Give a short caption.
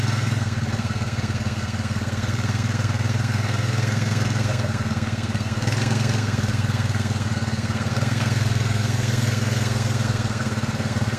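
John Deere compact tractor's diesel engine idling steadily, its level swelling slightly now and then.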